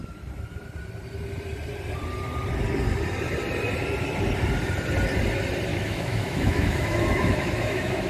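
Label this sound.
electric train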